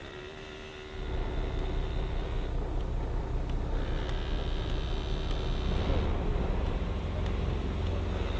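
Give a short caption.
Diesel engines of old school buses running at idle.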